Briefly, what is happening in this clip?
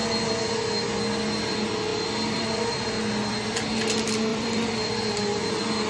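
Bissell PowerForce bagless upright vacuum cleaner running steadily, its motor holding a constant hum as it is pushed over carpet.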